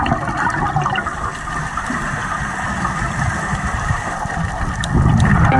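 Underwater sound of scuba regulator exhaust bubbles: an irregular, churning rumble of water with a few faint clicks, swelling about five seconds in.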